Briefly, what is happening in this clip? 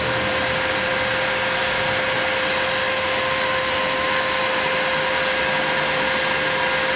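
Electric heat gun running steadily, blowing hot air onto a PVC pipe to soften it: the rush of air with a steady motor whine.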